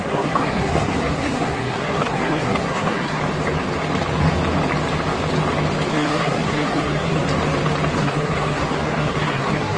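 Fish curry broth boiling in a metal pot: a steady bubbling with small scattered pops.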